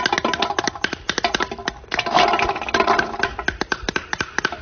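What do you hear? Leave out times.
Ripe pomegranates being cut and broken apart by hand over an enamel basin: frequent sharp cracks and clicks from the tearing peel and from seeds and knives knocking against the basin.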